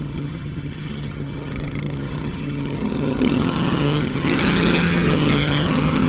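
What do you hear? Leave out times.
Dirt bike engine heard from on the riding bike.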